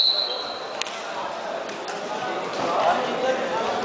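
Referee's whistle: one long, high blast that fades out within the first second, starting the wrestling bout. Then the crowd's murmur in the sports hall, with a few sharp knocks.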